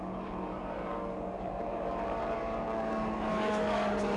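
Water ski race boat's engine running hard at a steady high pitch as the boat speeds past, growing louder about three seconds in.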